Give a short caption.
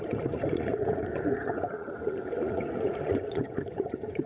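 Underwater sound of scuba divers breathing through their regulators: a steady bubbling, gurgling rumble.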